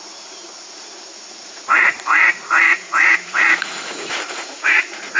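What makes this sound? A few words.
duck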